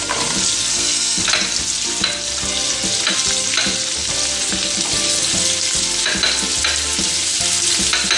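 Melted butter foaming and sizzling in a hot nonstick wok, with scattered sharp pops and crackles; raisins fry in the butter.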